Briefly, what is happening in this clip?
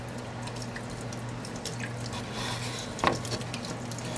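Kitchen faucet running steadily into a stainless steel sink as a puppy is rinsed under the stream.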